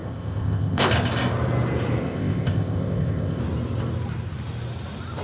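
A steady low engine hum, with a short metallic clank about half a second in.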